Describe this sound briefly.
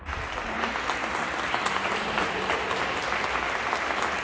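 Audience applauding steadily, with voices mixed into the clapping.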